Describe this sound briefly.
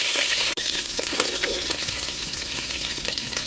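Frogs frying and sizzling in oil in a metal pot while a wooden spatula stirs them, with a few sharp clicks of the spatula against the pot.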